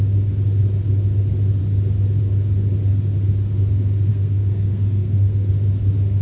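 Steady low hum with faint room noise, unchanging throughout.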